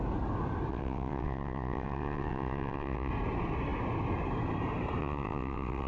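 Steady rushing roar of Dassam Falls, an even noise with no separate events.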